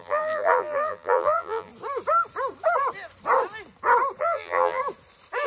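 Coonhounds baying a raccoon at close range: fast, overlapping barks from more than one dog, with a brief lull about five seconds in.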